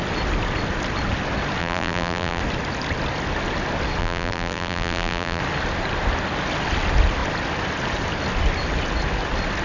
Langel, Köln, Deutschland - Plätschern am Rhein / Lapping River Rhine
Plätscherndes Rheinwasser beim Überlaufen der Buhne, im Hintergrund ein vorbeifahrendes Schiff und das Dauerrauschen der Raffinerien um Wesseling.
Rippling water of the Rhine overflowing a groyne, in the background a passing ship and the noise of the refineries of Wesseling.